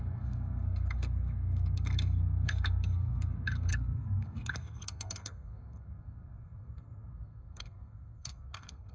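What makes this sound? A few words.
metal clinking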